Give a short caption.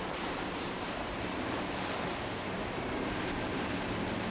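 Formula powerboats running fast through choppy water: a low steady engine drone under the rush of spray, waves and wind on the microphone.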